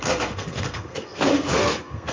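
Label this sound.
balloon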